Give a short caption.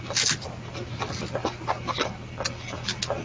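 Felting needle stabbing again and again through black wool roving into a foam pad: faint, irregular scratchy pokes.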